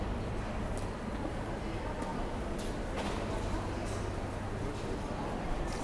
Mercat de Galvany
Sound enviroment of a food market
Barcelona, Spain, 13 January 2011, 13:27